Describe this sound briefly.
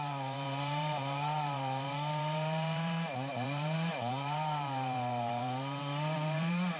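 New West 588X two-stroke chainsaw cutting through a large sengon (albizia) log at full throttle. Its engine pitch dips and recovers again and again as the chain bites and clears.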